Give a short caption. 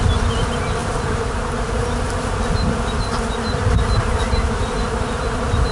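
Bees buzzing steadily around a blossoming cherry tree, many bees together making one continuous humming drone.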